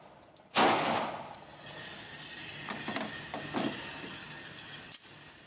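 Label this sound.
pistol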